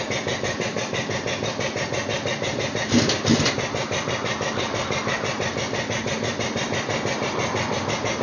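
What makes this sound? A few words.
hydraulic pump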